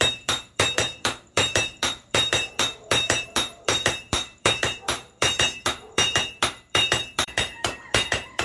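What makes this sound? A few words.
blacksmith hammering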